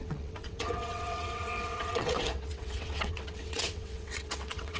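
Receipt printer at a library checkout desk printing a due-date slip: a steady whir for about a second and a half, followed by a few scattered clicks and taps.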